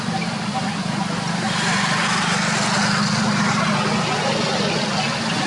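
Background road traffic: a steady low hum of engines, which swells for about two seconds near the middle as a vehicle passes, then eases back.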